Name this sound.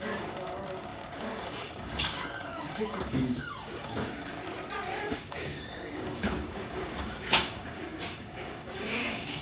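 running tap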